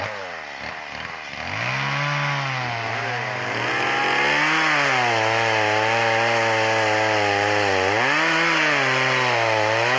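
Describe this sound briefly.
Two-stroke chainsaw cutting firewood logs.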